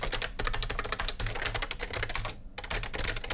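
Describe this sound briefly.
Continuous typing on a Fujitsu OASYS 30AX word-processor keyboard with Gen 4 Fujitsu Leaf Spring switches: a dense stream of rattly key clacks.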